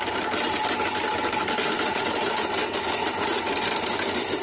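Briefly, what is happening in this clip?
Benchtop drill press running steadily with a constant hum, its bit boring holes through small wooden blocks.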